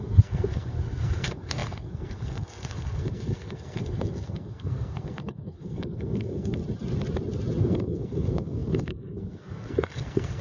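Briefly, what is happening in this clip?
Fishing setline being hauled up by hand out of an ice hole.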